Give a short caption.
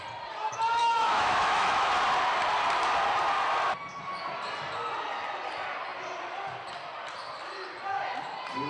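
Basketball game sounds in a gym: a ball bouncing on the hardwood floor, sneakers squeaking and the crowd talking.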